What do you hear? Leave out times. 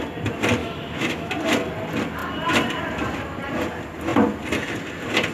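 Plastic waste pipe coupling being unscrewed by hand from a kitchen sink strainer: faint scraping and small clicks of plastic threads turning.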